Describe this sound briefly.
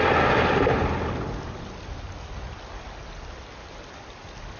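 A person dropping into shallow swamp water.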